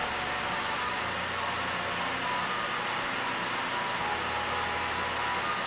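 Chicken and chopped vegetables cooking in a pot over heat, a steady sizzling hiss, with a low hum that comes and goes.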